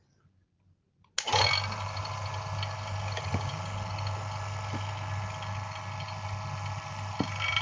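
Refrigeration vacuum pump switched on about one and a half seconds in, starting abruptly and then running steadily with a low hum under a whir. It is evacuating the refrigerator's lines before they are charged with freon.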